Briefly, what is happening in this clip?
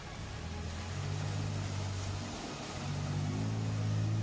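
SUV engine revving hard as the vehicle drives through a mud hole, with the wheels churning and splashing through water and mud.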